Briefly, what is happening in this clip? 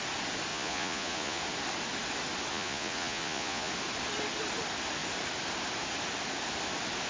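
Iguazu Falls pouring: a loud, steady rush of falling water.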